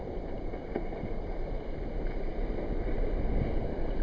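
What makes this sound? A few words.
ocean surf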